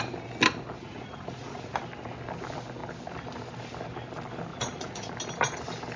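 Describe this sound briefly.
A pot of mini potatoes at a rolling boil, bubbling steadily.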